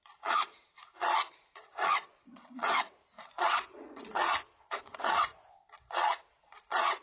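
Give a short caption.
Slim hand file rasping across the teeth of a wood-cutting handsaw, the teeth being sharpened.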